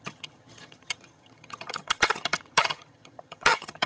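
Irregular clicking of computer keyboard keys, about a dozen keystrokes with a cluster about two seconds in, as a web page is scrolled.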